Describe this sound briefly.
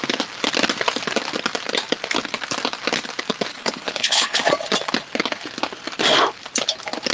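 Rain falling as a dense, steady run of small ticking drops. Over it come louder metal clinks and knocks now and then as a backpacking gas-canister stove and cook pot are handled.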